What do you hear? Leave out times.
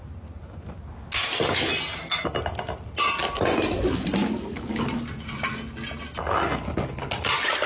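Glass jars and bottles knocking together, clinking and shattering in repeated bursts.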